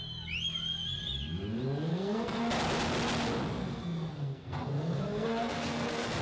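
Car engine revved hard twice, each time climbing quickly, holding near the top with a harsh, crackling exhaust, then dropping back. A short high squeal comes about half a second in, before the first rev.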